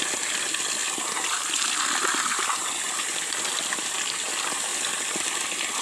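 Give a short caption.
A small jet of water gushing steadily and splashing onto wet ground.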